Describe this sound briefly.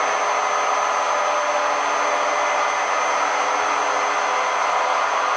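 Hoover Quattro Powerjet AE140 washing machine on its fast spin, a loud, steady roar with several held whining tones. The drum bearings are broken.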